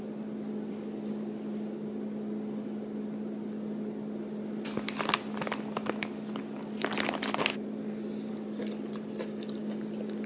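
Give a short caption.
A steady low electrical hum, with a few short clusters of crunching and clicking.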